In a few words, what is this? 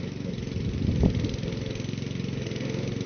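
lawn mower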